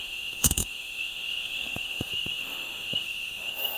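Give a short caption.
Insects keeping up a steady, shrill, high-pitched drone throughout. Scattered footstep crunches on grit run beneath it.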